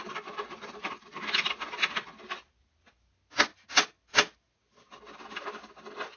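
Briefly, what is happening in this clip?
Small hand file rasping back and forth inside a drilled slot in a wooden bench leg, in bursts of strokes with short pauses, smoothing the ragged walls left by a brad-point bit so a lag screw can slide in the slot. A few sharp clicks fall between the bursts.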